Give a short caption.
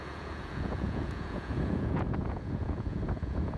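City road traffic heard from a moving vehicle.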